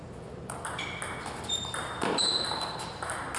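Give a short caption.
Table tennis rally: the ball clicks off the paddles and table in a quick run of hits, several with a short high ping.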